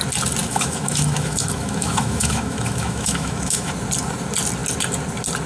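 Close-miked chewing of raw fish and lettuce wraps: wet mouth clicks and smacks, irregular, about twice a second.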